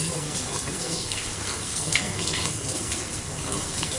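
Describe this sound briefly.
Water running from the spouts of a stone wall fountain into its basin: a steady soft trickle with small drips and splashes throughout.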